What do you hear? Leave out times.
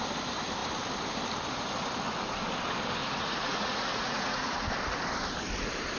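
Shallow wadi water running steadily over the concrete bed and stones under a road bridge.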